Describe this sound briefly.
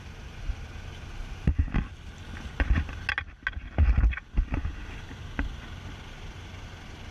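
Steady low drone of a river car ferry's engine.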